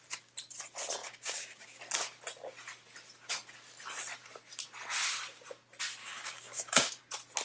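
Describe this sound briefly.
Product packaging being worked open by hand: irregular rustling, scraping and tearing.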